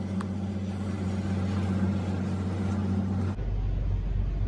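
Steady low engine hum of boats at sea, over a rushing of wind and water. About three and a half seconds in the sound turns suddenly duller and a deeper hum sets in.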